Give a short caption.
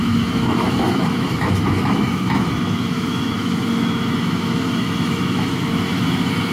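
Excavator's diesel engine running steadily under working load, with occasional short knocks and clanks.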